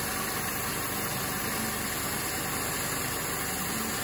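Milling machine spindle running a half-inch carbide end mill through a light finishing spring pass in a 1018 steel keyway slot, a steady even machining noise. The tool is still taking small chips, which the machinist puts down to tool deflection on the earlier pass.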